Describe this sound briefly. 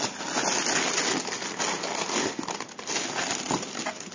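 Tissue wrapping paper crinkling and rustling as a sneaker is uncovered and lifted out of its shoebox.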